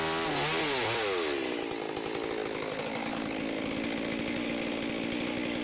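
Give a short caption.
Holzfforma G388 two-stroke chainsaw cutting through a log, its engine speed rising and falling under load.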